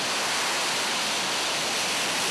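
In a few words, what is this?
jet engine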